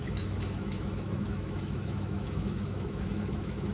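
Steady low mechanical hum of a kitchen appliance, with a few faint ticks from hand work over it.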